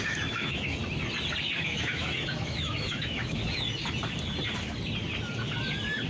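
A flock of young kampung (native Indonesian) chickens clucking and peeping, with many short calls overlapping continuously.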